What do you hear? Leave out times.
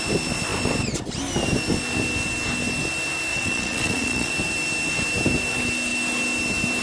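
Pressure washer running, a steady high motor whine over the hiss of its water jet spraying a car's body panels.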